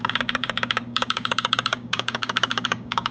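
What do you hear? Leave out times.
Typing on a GMMK Pro keyboard built with an aluminium plate and foam, lubed Glorious Panda tactile switches and PBT keycaps: a fast, continuous run of keystrokes broken by a few short pauses.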